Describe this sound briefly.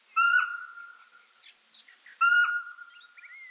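Pygmy owl singing.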